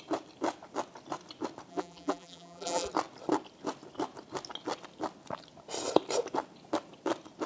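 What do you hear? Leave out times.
Close-miked mouth sounds of eating spicy snail noodles and chicken feet: steady wet chewing and crunching with many small clicks, broken by about five louder slurps spread through.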